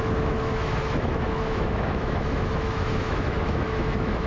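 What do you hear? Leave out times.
Speedboat engine running steadily at cruising speed, a constant drone with a steady whine, under wind noise on the microphone.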